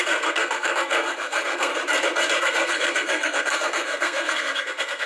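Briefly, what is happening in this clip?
A screwdriver turning the worm screw of a metal worm-drive hose clamp.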